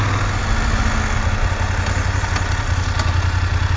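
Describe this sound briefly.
BMW F750GS parallel-twin motorcycle engine heard from the bike itself.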